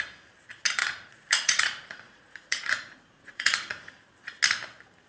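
Ratchet wrench working a 13 or 14 mm nut on a mower engine: a short burst of sharp metallic clicks on each stroke, about once a second.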